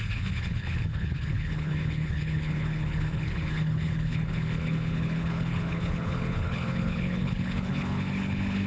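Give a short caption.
Onboard sound of a racing Volkswagen Superbug's engine running hard at high revs, with wind and road noise.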